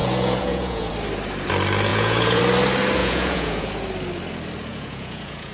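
John Deere tractor's diesel engine revved twice, its pitch climbing and falling each time, then dropping back and getting quieter.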